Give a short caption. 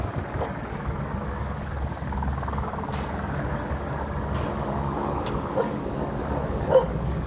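Distant hovering helicopter.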